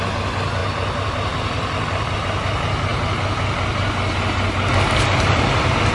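Lifted Chevrolet pickup truck's engine idling steadily, a low even hum that grows slightly louder near the end.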